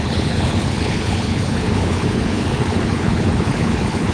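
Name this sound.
vehicle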